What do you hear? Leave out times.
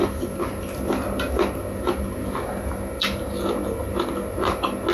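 A person chewing and crunching a hand-eaten rice meal with raw vegetable lalap, close to the microphone: irregular sharp crunches and wet mouth clicks.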